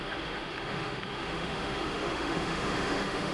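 Motor vehicle engine running with a steady rumble that slowly grows a little louder.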